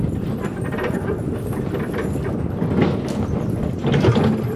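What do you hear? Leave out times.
A sled-dog team pulling a wheeled cart over a gravel trail: steady crunching and rattling of the cart rolling on gravel, with many small clicks and knocks of the dogs' feet and the rig.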